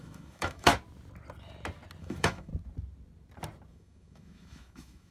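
A few sharp clicks and knocks, the loudest about a second in, from a power strip and a plug-in watt meter being handled and set up.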